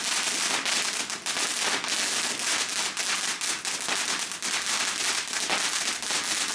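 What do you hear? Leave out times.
Ground fountain firework burning steadily, a continuous hiss of spraying sparks thick with rapid crackles.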